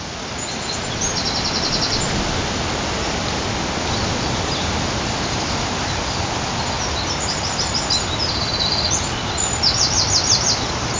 Soundscapes > Nature
A morning recording at Croxall Lakes, Staffordshire.